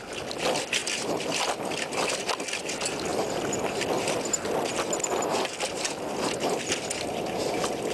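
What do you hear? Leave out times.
Mountain bike riding fast downhill on a dirt trail: a steady rush of wind on the camera's microphone, with tyre roll and a constant clatter of small knocks and rattles from the bike.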